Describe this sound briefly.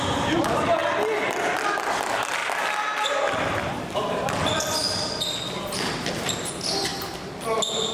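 Live game sound of an indoor basketball game: a ball dribbled and bouncing on the gym floor with sharp repeated bangs, sneakers squeaking, and players' voices calling out. All of it echoes in the large hall.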